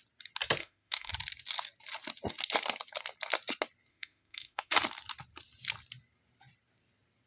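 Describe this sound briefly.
Foil wrapper of a football trading card pack being torn open and crinkled: a run of irregular crackling rips and rustles.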